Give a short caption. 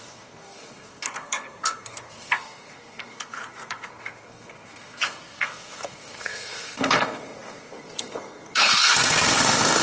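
Scattered metal clicks and knocks as a trailer coupler is worked onto a hitch ball.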